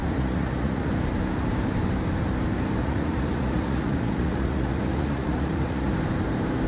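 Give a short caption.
BMW R1250GS Adventure's boxer-twin engine running steadily at cruise, mixed with wind and road noise, heard from a GoPro mounted on the front of the motorcycle.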